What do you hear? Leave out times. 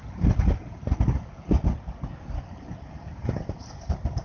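Low hum of slow freeway traffic on a snowy road, broken by a dozen or so irregular low thumps and rumbles.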